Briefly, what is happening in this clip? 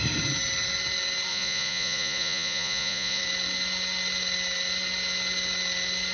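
The built-in electric motor of a Canon Sure Shot 80 Tele Date 35mm compact camera rewinding the film.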